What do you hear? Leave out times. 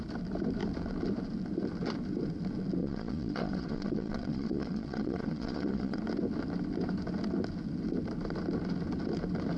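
A vehicle travelling along a wet, narrow road in heavy rain: a steady rumble of tyres and motion over the soaked surface, with frequent short taps and a few sharper clicks.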